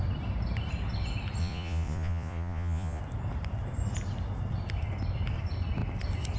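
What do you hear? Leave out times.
Footsteps on a trail, with scattered birds chirping over a steady low rumble.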